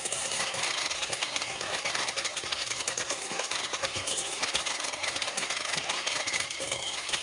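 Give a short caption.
Electric hand mixer running steadily at speed, its beaters creaming cream cheese and sugar in a glass bowl, with a fast, continuous buzzing rattle.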